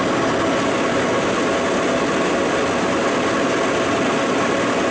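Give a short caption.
Large Monarch engine lathe running steadily with its chuck spinning, a constant loud machine drone with a few steady tones and a faint high whine.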